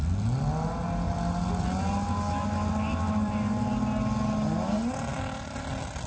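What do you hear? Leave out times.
Stick-shift drag race car engines.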